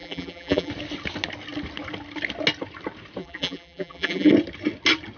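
Hand-operated sugarcane press crushing cane stalks, making irregular sharp clicks and cracks over a wet trickling. The loudest cracks come about four to four and a half seconds in.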